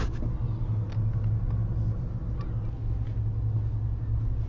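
A steady low rumble, with a short rush of noise at the start and a few faint ticks.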